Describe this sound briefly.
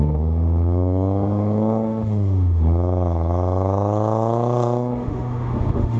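Alfa Romeo Brera S 2.2's four-cylinder petrol engine heard at the tailpipes through a stainless steel catback exhaust, with the centre silencer removed and Prodrive back boxes, while the car is driven.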